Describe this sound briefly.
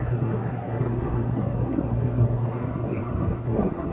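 Steady low drone of a ship's machinery, with faint higher whining tones that come and go.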